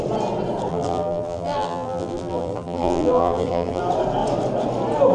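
Quick, irregular clicking and clacking of a 7x7 speed cube's plastic layers being turned by hand, with one louder clack about four and a half seconds in, over a steady murmur of background chatter.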